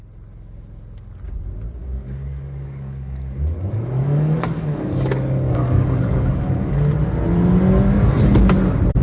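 2015 Maruti Suzuki Swift Dzire's engine heard from inside the cabin, accelerating hard: faint at first, then growing louder as the revs climb, with the pitch falling back and climbing again at the gear changes.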